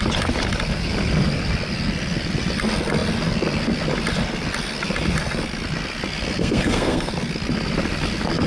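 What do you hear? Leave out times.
Mountain bike rolling downhill on a dirt singletrack: continuous rumble of tyres and air on the microphone, with frequent rattles and knocks from the bike jolting over roots and bumps.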